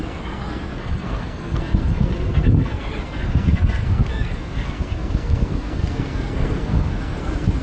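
Outdoor city ambience with irregular low rumbling gusts, like wind buffeting the microphone, over a faint background of distant traffic and scattered small sounds.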